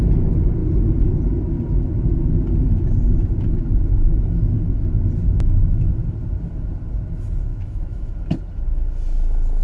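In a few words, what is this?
car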